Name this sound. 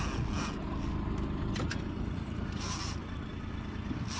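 fishing reel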